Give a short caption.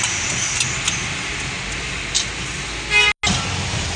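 Car road and engine noise heard from inside the cabin, a low rumble that grows louder as the car picks up speed on the highway.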